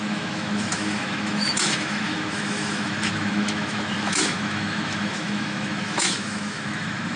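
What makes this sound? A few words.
aircraft propeller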